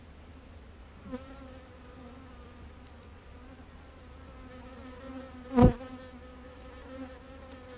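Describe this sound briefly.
Honeybees buzzing in flight close to the microphone, on and off.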